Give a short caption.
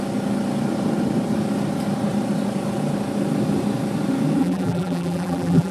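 A motor running steadily at one constant pitch.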